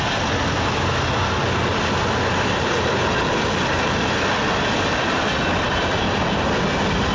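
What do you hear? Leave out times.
Norfolk Southern freight train passing.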